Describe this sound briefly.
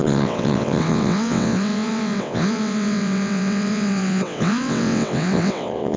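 Chainsaw engine running and being revved repeatedly.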